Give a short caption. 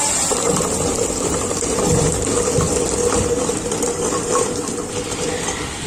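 Boiled broad bean seeds and their cooking water being poured into a pan of curry: a steady pouring and splashing of liquid, with a few light knocks.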